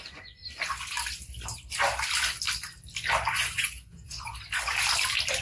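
Water splashing and sloshing in a plastic washtub as a baby monkey is dipped and scrubbed by hand, coming in repeated bursts, the longest near the end.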